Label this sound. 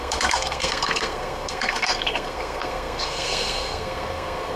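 clicks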